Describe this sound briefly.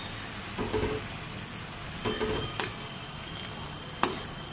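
Sugar syrup with crushed cardamom bubbling in a pan as a steel ladle stirs it, with soft scrapes and light clicks of the ladle on the pan.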